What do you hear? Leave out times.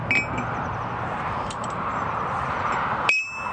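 A broken-off A2 steel anvil top plate clinking against the cast iron anvil body as it is handled: about five light metallic clinks, each with a short ring.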